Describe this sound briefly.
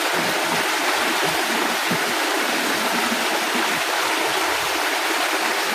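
Small rocky hill stream running steadily over stones, a continuous even rush of water.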